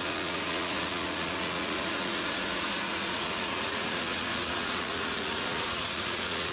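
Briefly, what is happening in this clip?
Wood-Mizer LT70 bandsaw sawmill running steadily, its engine and hydraulics humming as the cant is turned and set down on the bed.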